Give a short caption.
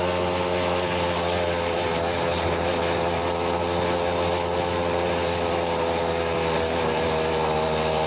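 Two-stroke moped engine of a home-built mobilete tricycle running under way.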